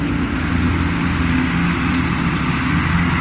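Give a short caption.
Large Jacobsen mower's engine running steadily under load as it mows, a constant low hum with a haze of noise over it, gradually getting a little fainter.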